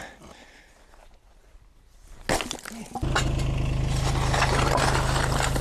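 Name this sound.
mini excavator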